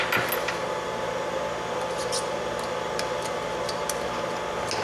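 Light, scattered clicks of pliers and a 1/8-scale buggy hub carrier being handled as the hub bearings are worked loose, over a steady low hum.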